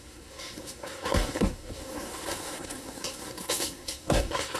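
Handling noise on a workbench as a cardboard parcel box is moved into place in front of him: a couple of knocks and light rustling, then one sharp knock about four seconds in.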